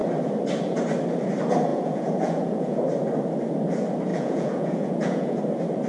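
Steady low rushing noise with a few faint taps over it.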